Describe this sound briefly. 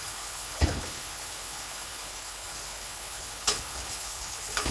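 Steady sizzle of oil in a hot wok as cubes of overnight porridge cake are spooned in.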